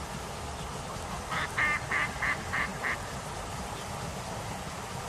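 A duck quacking: a quick run of about six quacks, roughly three a second, starting about one and a half seconds in, the first one loudest.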